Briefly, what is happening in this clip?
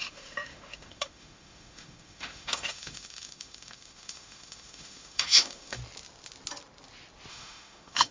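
A utensil stirring noodles in a metal cook pot on a wood stove, in short scraping runs with scattered sharp clinks of metal on metal.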